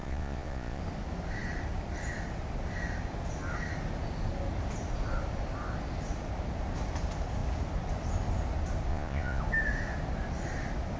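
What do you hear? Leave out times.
Birds calling in the trees.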